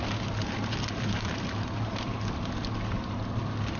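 Boat engine idling with a steady low hum under wind and water noise. A few light clicks and rattles come from a wire bait trap full of small fish being handled on the gunwale.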